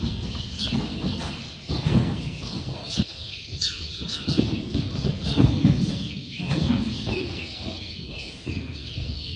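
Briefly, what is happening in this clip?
A horse cantering loose on the sand floor of an indoor arena.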